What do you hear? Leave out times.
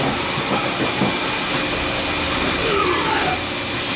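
Machine-shop background noise.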